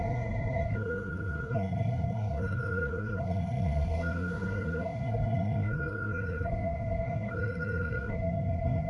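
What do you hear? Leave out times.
Indonesian railway level-crossing alarm sounding its steady two-tone hi-lo warning.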